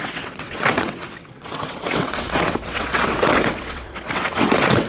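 Plastic wrapper of a bundle of asphalt shingles crinkling and tearing as it is ripped open by hand: steady rustling with several louder rips.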